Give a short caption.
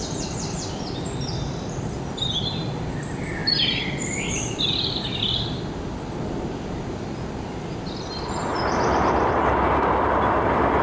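Woodland birds chirping and calling over a steady background hiss.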